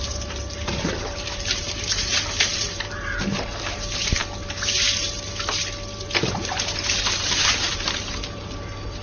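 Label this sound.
pouring water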